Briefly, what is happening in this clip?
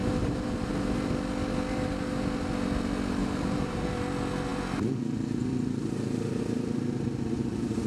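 Kawasaki Z400 parallel-twin engine running at a steady road speed, its note rising slightly, with wind noise on the microphone.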